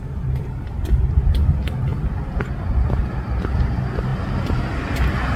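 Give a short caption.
A car passes by on the street.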